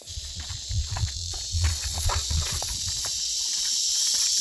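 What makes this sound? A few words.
insects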